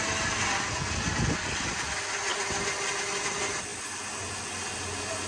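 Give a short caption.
Electric blender switching on and running, churning mango pieces with milk and sugar into a shake.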